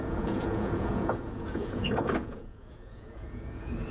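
Prague Metro M1 train: a rumble with a few knocks and thumps, the loudest about two seconds in. It then goes quieter, and the whine of the traction drive rises steadily in pitch as the train starts to accelerate.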